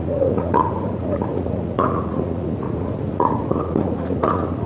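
Pickleball rally: paddles striking a hollow plastic ball, making about six sharp, ringing pocks. The first few come more than a second apart, then the hits quicken to about two a second near the end in a fast volley exchange.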